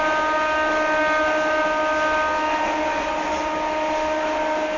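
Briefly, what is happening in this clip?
Running noise inside a suburban electric train carriage.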